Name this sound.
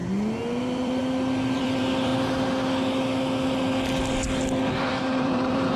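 vacuum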